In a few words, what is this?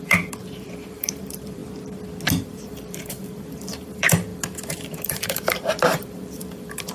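slime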